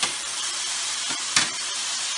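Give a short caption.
Beef-and-vegetable stir fry sizzling in a hot pan, its soy-and-cornstarch sauce cooking down, a steady hiss.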